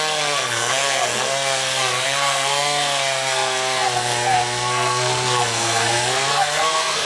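Two-stroke chainsaw running at high revs as it cuts trees, its pitch dropping about half a second in under load and rising again near the end before it dies away.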